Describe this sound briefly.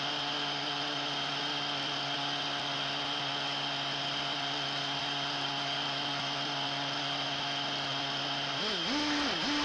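SH PT21-P3 nitro glow engine of a 1/8-scale RC buggy revving up and down with the throttle.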